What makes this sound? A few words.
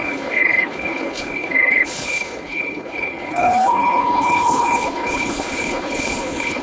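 cricket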